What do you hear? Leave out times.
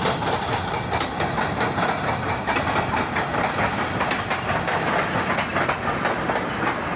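A long freight train of empty covered hopper wagons rolling past: a steady clatter of wheels over the rail joints with rattling wagon bodies.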